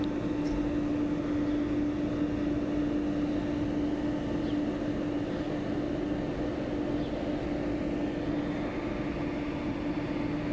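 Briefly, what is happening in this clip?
Two Renfe class 253 (Bombardier TRAXX) electric freight locomotives humming steadily from their traction equipment and cooling blowers, one strong held tone over a rumble.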